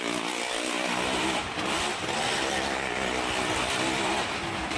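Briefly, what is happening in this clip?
A car engine and a motorcycle engine running hard as they circle the wooden wall of a well-of-death drum. It is a loud, continuous engine din whose pitch rises and falls as the riders work the throttle.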